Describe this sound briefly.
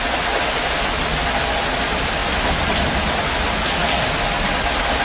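Steady rain falling in a city street, an even hiss with a low rumble underneath and a faint steady hum.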